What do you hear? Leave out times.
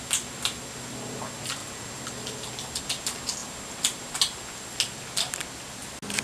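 Budgie nibbling a peeled banana.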